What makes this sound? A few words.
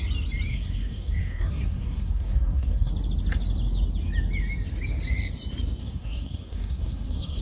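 songbird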